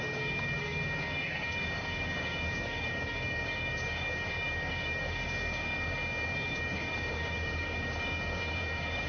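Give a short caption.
Level-crossing warning bell ringing steadily over the low rumble of a CN diesel locomotive moving across the crossing at switching speed.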